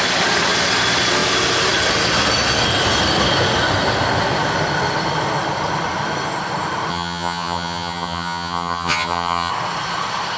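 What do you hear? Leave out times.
Dodge Ram hi-rail pickup truck running along the track on its rail guide wheels, its engine and steel wheel-on-rail noise with steady high ringing tones.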